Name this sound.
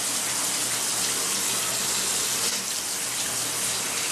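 water tap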